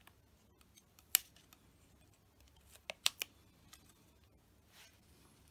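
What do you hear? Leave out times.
Vinyl wrap film being stretched and pressed by hand onto a tennis racket frame: scattered sharp clicks and a few brief crinkles, about a dozen at irregular intervals.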